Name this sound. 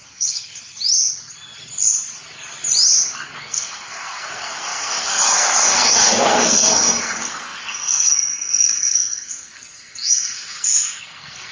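bird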